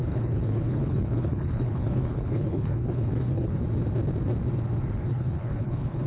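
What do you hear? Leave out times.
Steady low rumble with a hiss above it, even in level and with no distinct events.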